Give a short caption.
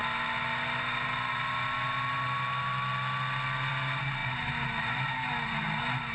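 Ferrari F430 GT Cup race car's V8 engine at racing speed, heard from inside the cockpit. It climbs through the revs under full throttle with upshifts.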